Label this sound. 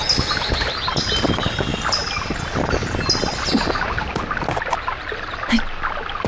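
birds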